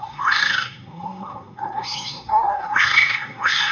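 White-crested laughingthrush calling: four harsh, rasping bursts with short whistled notes between them.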